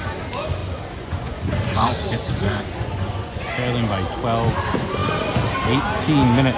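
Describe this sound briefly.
Basketball dribbled on a gym floor, with players and spectators calling out across a large gym.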